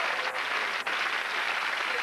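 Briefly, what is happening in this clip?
Studio audience applauding steadily.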